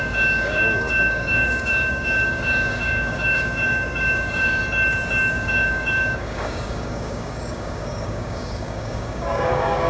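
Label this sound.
crossing bell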